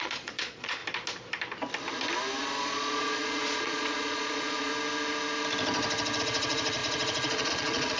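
A quick run of clicks and taps, then the PM-25MV benchtop milling machine's spindle motor spins up to a steady whine about one and a half seconds in. A few seconds later the cutter starts facing the metal, adding a fast, even rasp over a low hum.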